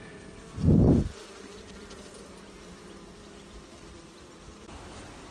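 Honeybees of an opened hive colony buzzing in a steady low hum, with a short low rumble about half a second in.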